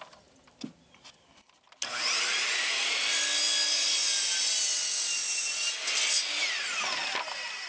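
Electric miter saw starting about one and a half seconds in and cutting through a cedar fence picket. The trigger is let go about five and a half seconds in, and the blade coasts to a stop, its pitch falling as the sound fades.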